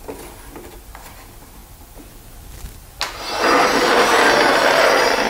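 Table saw rip fence being moved: a sharp click about three seconds in, then about two seconds of scraping and rubbing as the fence slides across the table and rail.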